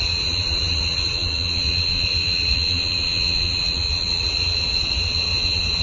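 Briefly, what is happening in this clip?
Night insect chorus: crickets trilling in a faint, steady high tone.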